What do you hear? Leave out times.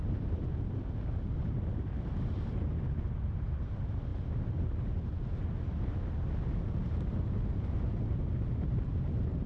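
Wind rushing steadily over the microphone of a camera on a moving motorcycle, over a low, steady rumble from the bike and the road.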